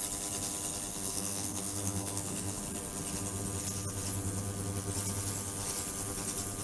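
Immersible ultrasonic cleaning transducer running in a water tank: a steady buzzing hum with a high-pitched whine and many steady tones. It cuts off suddenly near the end.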